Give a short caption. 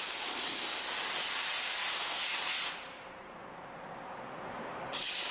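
High-pressure steam cleaner's hand wand jetting steam: a loud, steady hiss in long bursts.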